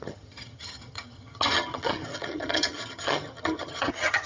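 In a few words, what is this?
power tools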